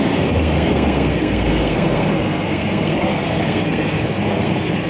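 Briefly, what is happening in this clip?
Corrugated cardboard production line running: steady machinery noise with a high, wavering whine.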